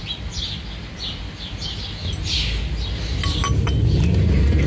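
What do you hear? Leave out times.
A centre punch marking a steel flat bar: one sharp metallic strike.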